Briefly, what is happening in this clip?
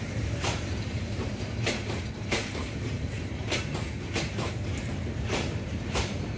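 Bangladesh Railway passenger coaches rolling past, their wheels making a regular clickety-clack over the rail joints above a steady low rumble.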